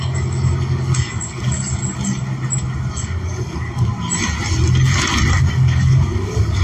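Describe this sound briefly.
Interior sound of a New Flyer XN40 city bus under way: its Cummins Westport ISL G natural-gas engine and drivetrain give a steady low drone, with scattered rattles and clicks from the body.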